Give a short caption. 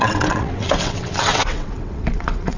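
Damp gym chalk being pressed, squished and scraped, with dense crunching and crackling.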